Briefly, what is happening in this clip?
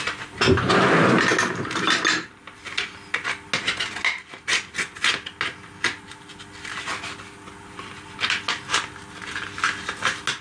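Hands handling small plastic model parts and a superglue bottle.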